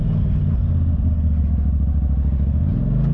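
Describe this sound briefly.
Polaris RZR side-by-side's engine heard from the cab while crawling along a dirt trail, its pitch rising and falling repeatedly with the throttle over a steady low rumble of drivetrain and tyre noise.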